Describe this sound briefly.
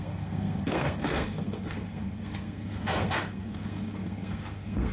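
Glass and metal bowls and a spatula clinking, knocking and scraping against a steel stand-mixer bowl as beaten eggs and oil are poured and scraped in. Scattered short clicks and knocks.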